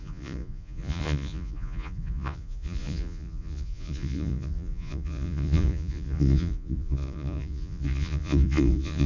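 Rustling, scuffing and light knocks as a long PVC drain pipe is handled and pushed into a fitting, with a few louder bumps in the second half.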